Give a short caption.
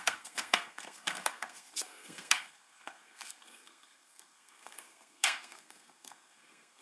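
Irregular small plastic clicks and taps as a laptop's plastic bottom cover is worked and pressed back onto the chassis by hand, with fingers rubbing on the case between them.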